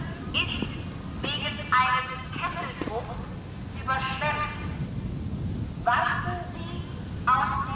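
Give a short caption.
A man's voice announcement played through a distant high-power horn loudspeaker, the Pass Medientechnik MH-360-4 'Streethailer'. It comes over thin and tinny, with no low end, in short phrases over a low rumble of wind on the microphone. It is clearly audible and really loud from about 200 metres.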